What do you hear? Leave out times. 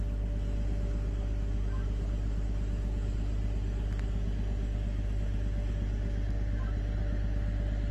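Cog-railway locomotive's engine running steadily as it moves slowly along the rack track. It is a low, even drone with a faint steady tone above it, growing slightly louder as the locomotive closes on the snowplow to couple.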